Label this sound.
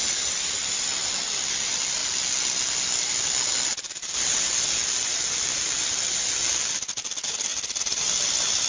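hiss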